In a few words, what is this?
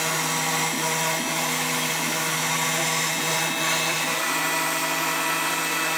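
CNC router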